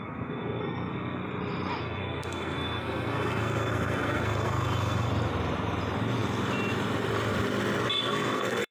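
Motorcycle engine idling with a steady low hum that gets somewhat louder about halfway through. Near the end the sound cuts off abruptly, then comes back quieter.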